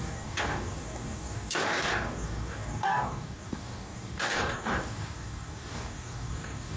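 Sharp knocks and clatters from scrap copper pipe being worked while it is stripped and cleaned: five hits over about four seconds, the three loudest each ringing briefly.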